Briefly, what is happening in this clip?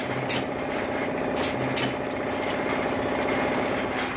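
Steady buzzing hum of workshop machinery.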